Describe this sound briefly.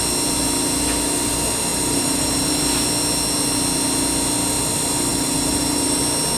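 Steady electrical hum and hiss of room tone, with a low buzz that waxes and wanes slightly. There are no distinct events.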